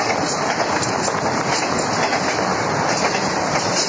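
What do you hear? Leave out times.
Express train passenger coaches rushing past at speed without stopping.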